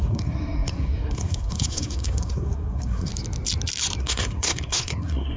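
Clear protective plastic film crackling as it is picked at and peeled off a stainless steel watch bracelet, with irregular sharp crackles that bunch together after about three and a half seconds.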